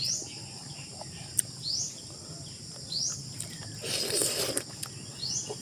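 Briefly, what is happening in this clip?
A steady high insect drone with many short, rising bird chirps throughout. Over it come close chewing and lip-smacking clicks as fish is eaten by hand.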